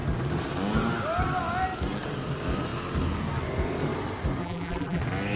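Motor scooters running steadily, heard in a TV episode's soundtrack played back at a low level.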